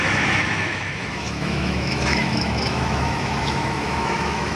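Roadside outdoor ambience: a steady low rumble of road traffic, with a few faint high chirps.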